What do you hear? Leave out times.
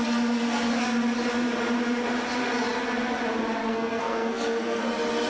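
IndyCar 2.2-litre twin-turbo V6 engines racing on a road course: a steady, loud drone of several cars at once, with overlapping engine notes rising and falling as the cars accelerate and slow through the corners.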